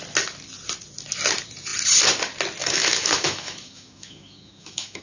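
Plastic packaging crinkling and rustling as it is handled and pulled open, in irregular crackles that are loudest about halfway through and die down to a few light clicks near the end.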